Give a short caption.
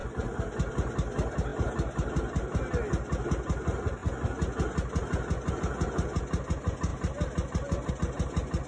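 The single-cylinder hot-bulb (bulb head) two-stroke diesel of a 1935 HSCS K40 tractor, 10.6 litres and low compression, runs slowly at idle with a steady, even beat of firing strokes.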